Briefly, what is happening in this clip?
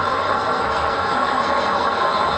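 Model diesel locomotive sound.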